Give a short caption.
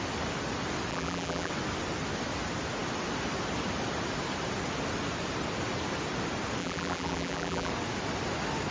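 Waterfall in full spate, heavy white water rushing over rocks in a loud, even, unbroken rush.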